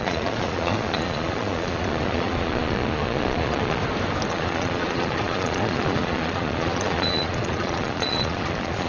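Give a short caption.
Food frying in the oil of an automatic countertop deep fryer, a steady sizzling hiss.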